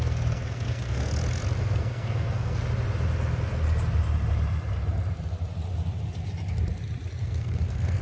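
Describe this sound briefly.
Antique farm tractor engine running steadily under load, most likely pulling the weight sled.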